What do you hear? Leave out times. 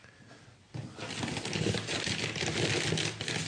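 A single sharp knock.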